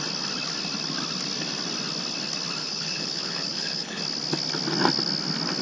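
An insect trilling steadily on one high note, with a short break about three and a half seconds in. A few faint knocks around four and a half seconds in.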